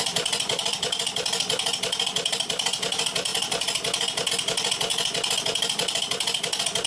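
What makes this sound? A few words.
model steam locomotive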